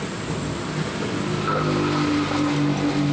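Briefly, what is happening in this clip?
A motor vehicle engine running steadily in the background, over a hiss of noise.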